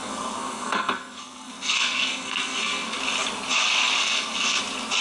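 Close rustling and rubbing of the hunter's clothing against the camera: one sharp click about a second in, then several short rustles over a faint steady low hum.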